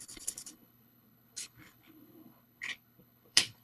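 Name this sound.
marker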